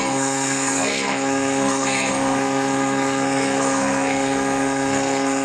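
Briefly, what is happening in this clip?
Wood boring machine running steadily with a constant motor hum, its drill bit cutting into a hardwood beam.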